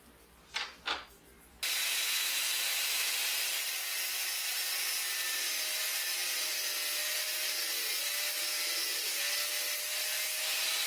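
Angle grinder with an abrasive disc grinding down the protruding steel threaded end at a knife's pommel nut. It runs steadily for about nine seconds, starting about one and a half seconds in and cutting off abruptly near the end. It is preceded by a few sharp metal clicks of a wrench on the nut.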